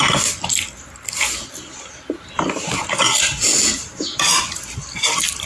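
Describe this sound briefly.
Metal spoon and fork clinking and scraping against ceramic plates while rice and chicken are scooped up, in a handful of separate short strokes with quiet gaps between them.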